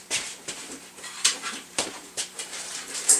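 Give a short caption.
Handling noise from lifting a drill press head-and-motor assembly: scattered light knocks, clunks and rustling.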